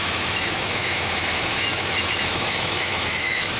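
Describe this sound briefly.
Purpose-built last-making belt sanding machine running steadily, its coarse 24-grit belt grinding away the wood of a shoe last pressed and turned against it. The grinding hiss grows harsher at times as the wood is pushed harder onto the belt.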